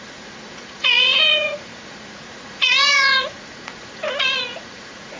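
Domestic cat meowing loudly four times, about a second and a half apart, each meow about half a second long, the last one softer.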